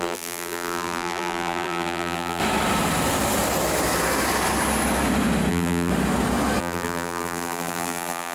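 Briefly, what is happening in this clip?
Class 166 Turbo diesel multiple units running, with underfloor diesel engines and wheel-on-rail noise.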